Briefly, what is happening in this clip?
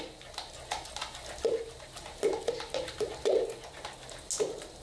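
A spoon beating thick doce de leite in a tall metal pot, in a rapid, uneven run of scraping strokes and knocks against the pot. The sweet is being beaten as it cools off the heat so it reaches its setting point.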